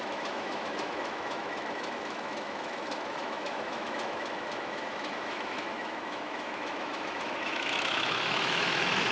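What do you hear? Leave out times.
Class 37 diesel locomotive 37606, its English Electric V12, idling with a steady whine.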